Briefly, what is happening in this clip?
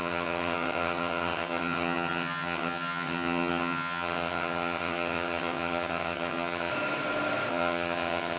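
Steady running noise of pyrolysis plant machinery.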